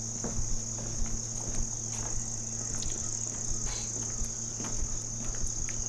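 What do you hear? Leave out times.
Steady, high-pitched chorus of insects, with a low steady hum underneath and scattered faint clicks.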